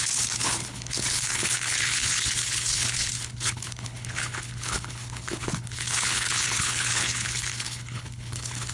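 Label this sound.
slime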